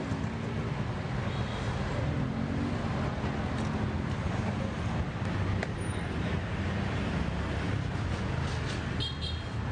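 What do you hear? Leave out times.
Busy street ambience.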